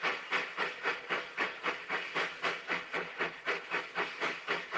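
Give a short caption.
Steam locomotive running and working steadily.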